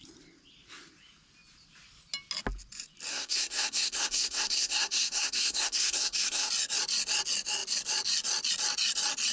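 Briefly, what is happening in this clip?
A steel scraper blade being sharpened on a wet whetstone: quick, even back-and-forth rasping strokes of metal on stone. A pause follows.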